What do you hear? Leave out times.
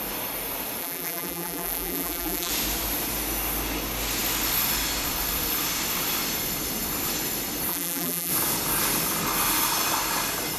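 Diesel-hauled freight train rolling past: the locomotive's engine rumble and steel wheels running over the rails.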